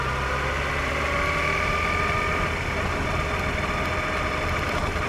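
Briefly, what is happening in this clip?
Motorcycle engine running under way along a winding road, over a steady low rumble.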